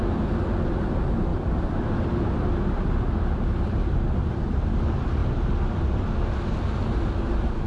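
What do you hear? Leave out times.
Steady low engine rumble of the sightseeing ship Wonder Naruto under way, mixed with the constant rush of its wake and the churning tidal current around the hull.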